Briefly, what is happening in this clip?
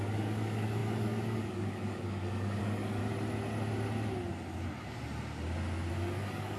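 Loaded heavy diesel dump truck pulling away uphill.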